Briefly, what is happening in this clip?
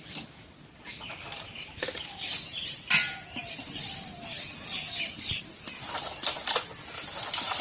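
Dry firewood sticks cracking and knocking together as they are snapped and pushed into a clay cooking stove, a few sharp cracks standing out.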